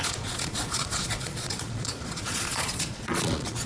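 Scissors snipping through folded painted paper: a series of faint cuts with light paper rustling, and a couple of louder clicks near the end.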